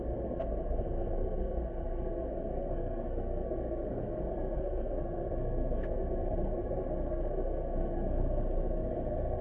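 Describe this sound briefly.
A fishing boat's engine running steadily, heard underwater through a GoPro's waterproof housing as a muffled, even drone with a few faint clicks.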